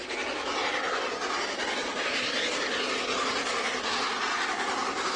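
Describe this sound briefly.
Austerity 0-6-0 saddle tank steam locomotive working hard past, with a steady beat of exhaust chuffs.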